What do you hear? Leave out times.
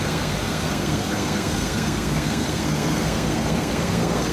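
Small turboprop planes' engines running on the apron.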